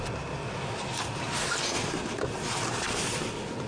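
A few sharp plastic clicks and knocks with a short rustle, from car interior fittings being handled, over a steady low rumble.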